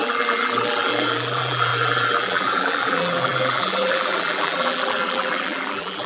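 A steady machine whir with a low hum added from about a half to three and a half seconds in.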